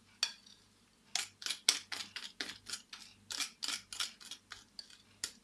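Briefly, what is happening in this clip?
Wire hand whisk beating cupcake batter in a glass bowl, the wires clicking and scraping against the glass in quick runs of strokes.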